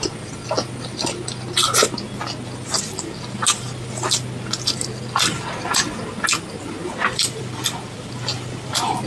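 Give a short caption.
Close-miked eating sounds of rice and fish curry eaten by hand: soft chewing with many sharp wet lip smacks and mouth clicks.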